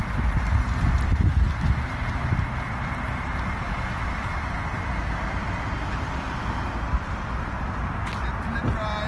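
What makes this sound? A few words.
wind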